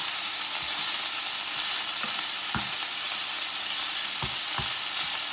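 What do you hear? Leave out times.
Minced beef sauce sizzling in a pan, a steady hiss, with scattered clicks and taps of a utensil.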